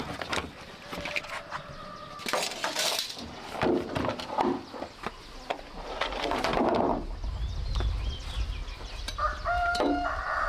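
Sharp clicks, knocks and scrapes as tools and green bamboo poles are handled, with a rooster crowing for about two seconds near the end.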